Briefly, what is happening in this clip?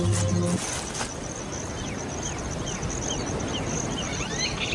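Natural outdoor ambience: a steady high insect trill over a low hiss.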